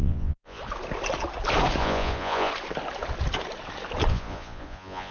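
River water splashing and sloshing in irregular bursts, loudest about two seconds in and again after four seconds, as a hooked fish is played at the surface.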